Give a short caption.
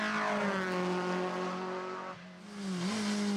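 Renault Clio RS race car's four-cylinder engine at high revs, its pitch climbing through each gear and dropping back sharply at every upshift.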